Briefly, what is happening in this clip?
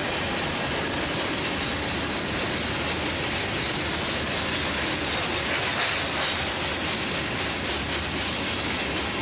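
Freight cars of a mixed freight train rolling past at track side: a steady rumble of wheels on rail, with wheels clicking over the rail joints.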